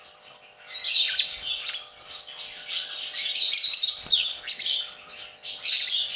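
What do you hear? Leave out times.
Caged lovebirds calling.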